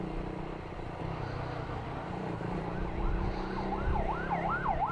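A siren in a fast yelp, its pitch sweeping up and down about three times a second, growing louder through the second half. Under it, the steady running of a Motorstar Z200s motorcycle's engine.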